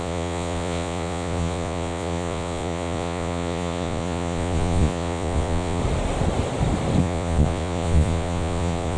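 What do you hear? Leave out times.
Wind buffeting the microphone over a steady low rush, swelling in gusts.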